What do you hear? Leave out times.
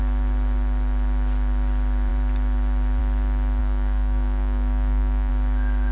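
Steady electrical mains hum in the recording: a low, even buzz that does not change.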